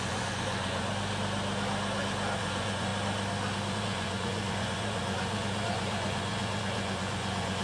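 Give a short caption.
Minangkabau Express diesel multiple unit idling, its diesel engines giving a steady low hum.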